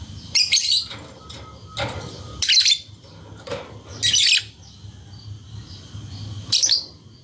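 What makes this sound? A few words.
lovebird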